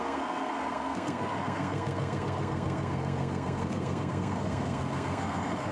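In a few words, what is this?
lathe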